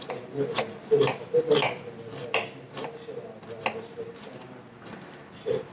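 Kitchen knife slicing spring onion bulbs on a wooden chopping board: irregular sharp taps as the blade meets the board.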